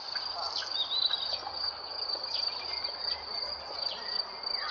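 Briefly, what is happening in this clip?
An insect trilling steadily in a rapid run of high-pitched pulses, while several birds chirp and call on and off over it.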